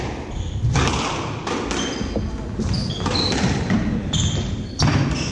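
Squash rally on a wooden court: a string of sharp knocks as the ball is struck and hits the walls, with thudding footsteps and short squeaks of court shoes on the floor.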